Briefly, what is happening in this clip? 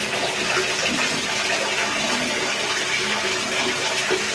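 Water running steadily in a bathtub during a dog's bath.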